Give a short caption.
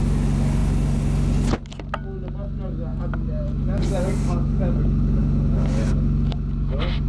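A bus engine idling with a steady low hum.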